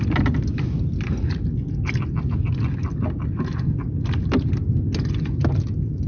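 Small clicks, ticks and rustles of hands working with fishing tackle (line, hook and bait), with a sharper click about four seconds in, over a steady low rumble.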